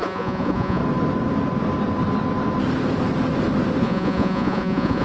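Ferry's diesel engine running, a steady even rumble with a faint hum on top.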